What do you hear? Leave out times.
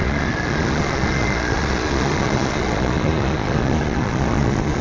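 Two-stroke engine of a 1987 Kawasaki X2 stand-up jet ski running at a steady speed under heavy rushing water and wind noise.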